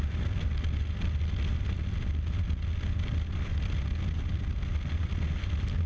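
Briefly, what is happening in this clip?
Steady wind rush on the microphone over the drone of a motorcycle cruising at highway speed, with no gear changes or breaks.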